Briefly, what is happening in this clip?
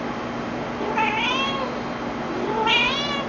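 A kitten meowing in high-pitched calls.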